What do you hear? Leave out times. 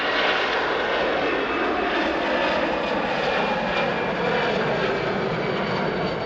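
Airbus A320-214's twin CFM56 turbofan engines at takeoff thrust as it rolls, lifts off and climbs away.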